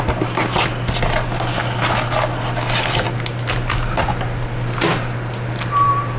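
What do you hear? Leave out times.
Cardboard blaster box opened and foil trading-card packs torn and crinkled, with cards handled: scattered rustling and clicks.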